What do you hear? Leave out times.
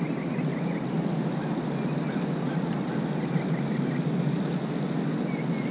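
Steady wind rumble on the microphone, with a few faint high bird chirps scattered through it.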